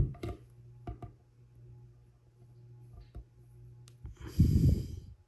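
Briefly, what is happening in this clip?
Small squishy toy figures being handled and set down on a plastic display stand.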